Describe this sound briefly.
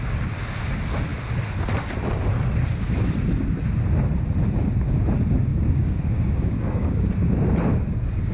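Heavy wind noise buffeting the microphone over rushing water while kitesurfing at speed, with a few short splashes from the board hitting chop.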